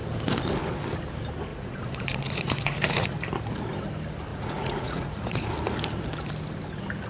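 Creek water splashing and trickling as a skinned snake is rinsed in it by hand, with scattered small knocks. About three and a half seconds in, a high trill of about eight quick rising chirps lasts a second and a half.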